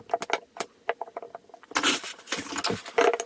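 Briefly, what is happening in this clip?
Small wooden model parts being handled and fitted together by hand on a workbench: irregular light wooden taps, clicks and rustles, with a few busier stretches of handling.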